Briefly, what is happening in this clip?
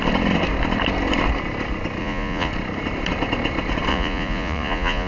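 Dirt bike engine running at low revs, its pitch rising and falling, with knocks and rattles from the bike over rough ground.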